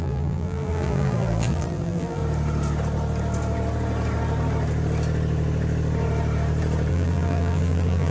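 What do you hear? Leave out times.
Cormidi tracked mini skid steer's engine running steadily.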